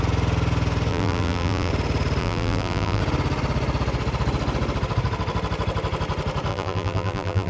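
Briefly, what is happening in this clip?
Royal Enfield Bullet 350 UCE single-cylinder engine idling while its idle speed is turned down with a screwdriver at the carburettor.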